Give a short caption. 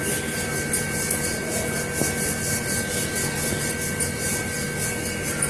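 Wooden rolling pin rolling out a stuffed paneer paratha on a floured board: a rhythmic back-and-forth rubbing, with a couple of light knocks.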